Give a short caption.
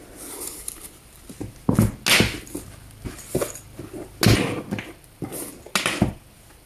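Hands handling neoprene scuba boots and diving masks on a tabletop: rustling and scraping, with a boot's zipper worked. Several sharp knocks as items are set down.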